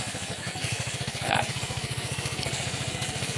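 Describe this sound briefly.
A small engine idling steadily with a rapid, even low putter.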